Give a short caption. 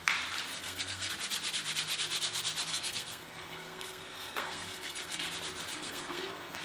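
Cotton towel rubbed briskly over wet hair.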